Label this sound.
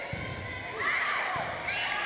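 ball bounce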